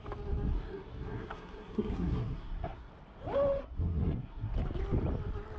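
Traxxas Spartan RC boat's brushless motor whining steadily as the boat runs across the water, with wind rumbling on the microphone and a short louder rising note a little past halfway through. The motor wires are connected the wrong way round and need to be swapped.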